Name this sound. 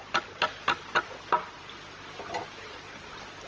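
knife chopping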